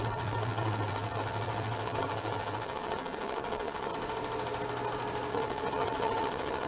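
8mm film projector running, its shutter and film-pull mechanism clattering in a fast, steady rattle, with a low hum that weakens about three seconds in.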